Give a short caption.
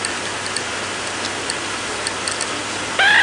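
Week-old Bengal kittens nursing, with faint scattered clicks of suckling.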